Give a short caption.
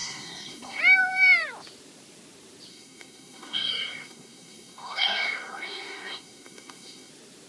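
Young kittens meowing.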